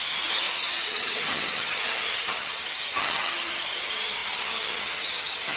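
Electric RC racing buggies running laps: a steady high hiss of motors and drivetrains, with short whining notes that come and go as the cars speed up and slow down.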